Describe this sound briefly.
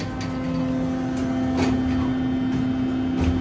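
OTIS Series 5 hydraulic elevator car in motion, heard from inside the car.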